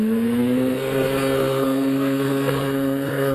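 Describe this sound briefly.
Mitsubishi Magna's V6 engine revving hard and easing off over and over.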